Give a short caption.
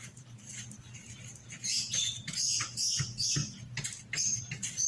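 Paintbrush scratching in short strokes across cardboard, with a small bird chirping on and off throughout in short high calls.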